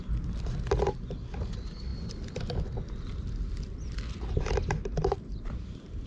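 Close-up rustling and scratching of a pet brush drawn through a cat's fur on dry grass, with short sharp rustles about half a second in and again near the end, over a steady low rumble.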